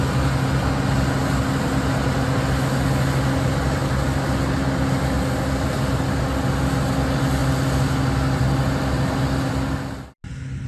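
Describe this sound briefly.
Bizon Rekord Z058 combine harvester at work in the field: its diesel engine running under steady load with the rushing noise of the cutting and threshing machinery.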